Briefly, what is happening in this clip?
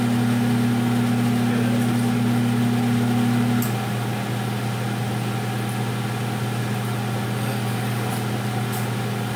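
Over-the-range microwave oven running with a steady hum.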